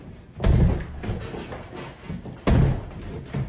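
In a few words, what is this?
footsteps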